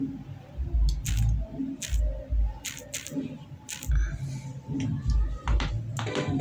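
Irregular sharp clicks and taps from someone working a device by hand, about a dozen, some in quick pairs, with dull low bumps among them.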